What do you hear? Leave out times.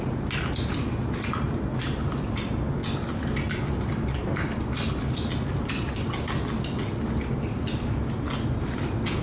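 Close-miked eating of corn on the cob.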